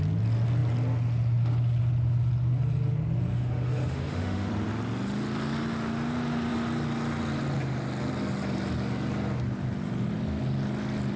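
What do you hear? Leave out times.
Square-body Chevy mud bogger's engine revving hard as the truck runs the mud pit.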